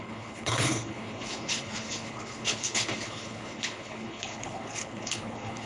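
Kitchen utensils handled around an aluminium kadai: one louder knock about half a second in, then a scatter of light clicks and taps as a spoon puts ghee into the pan.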